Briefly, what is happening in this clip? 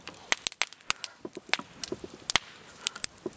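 Large cleaver-style knife chopping vegetables on a thick wooden cutting board: many sharp knocks in irregular runs, with short pauses between them.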